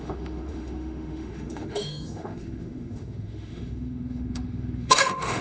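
Steady low hum with scattered light metallic clicks and clinks. About four and a half seconds in, a sudden loud burst with a whine: the starter motor of the rebuilt Isuzu four-cylinder diesel, wired straight to a battery, is energised and briefly turns the engine over.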